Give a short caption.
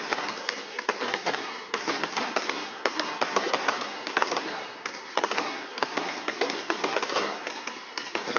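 Fireworks display.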